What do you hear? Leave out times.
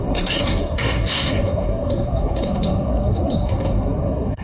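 Tableware clinking on a dining table: a run of light clicks and knocks of dishes and cutlery.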